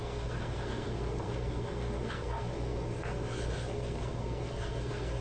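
Stockmar wax stick crayon rubbing and scratching faintly on drawing paper as it colours in, over a steady low hum.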